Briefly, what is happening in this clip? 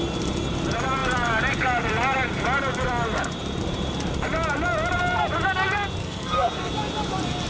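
A voice calling out in long, wavering shouts over the steady rumble of a motor vehicle's engine and road noise, with the clatter of trotting horses pulling racing sulkies.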